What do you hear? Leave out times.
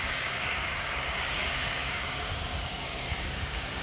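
SNCF 241P 4-8-2 steam locomotive pulling its train slowly away: steam hissing from the open cylinder drain cocks and exhaust beats, over the low rumble of the coaches rolling on the track.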